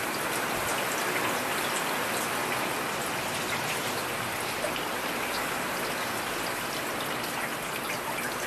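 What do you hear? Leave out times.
Steady rain falling, an even hiss with scattered sharp drop ticks.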